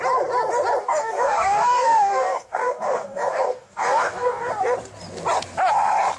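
Several hunting dogs barking and yelping over one another, excited calls in quick, overlapping succession as they bay a wild boar.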